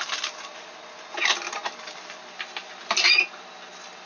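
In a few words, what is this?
handling noise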